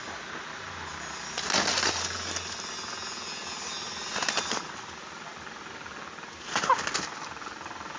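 Two roosters fighting, their wings flapping in three short flurries as they clash: about a second in, again about halfway through, and once more near the end.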